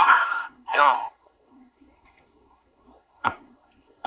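The Lego Mindstorms EV3 brick's speaker playing its recorded voice sound saying "No", the output of the switch block's false case, preceded by a short steady-toned sound at the start.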